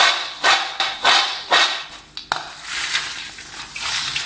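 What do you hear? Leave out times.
Hands rubbing and sifting garlic cloves and their dry papery skins in a steel platter.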